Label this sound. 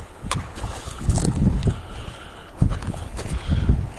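footsteps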